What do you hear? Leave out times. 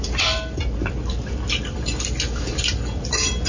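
People eating from plates: irregular clinks and taps of a fork and fingers against plates.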